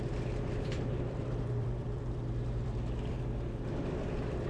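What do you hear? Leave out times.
Fishing boat's engine running steadily: a constant low hum with several held tones. A few faint ticks are scattered through it.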